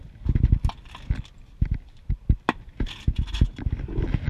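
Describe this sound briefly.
Irregular clicks, knocks and rustles of handling inside a car cabin, with a few low thumps among them.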